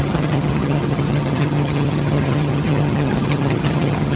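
Automatic car wash heard from inside the car: water spray and spinning cloth brushes beating over the windshield and body, a loud, steady, deep wash of noise.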